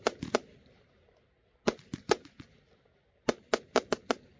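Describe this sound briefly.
A 'Leidenschaft' compound fireworks cake firing.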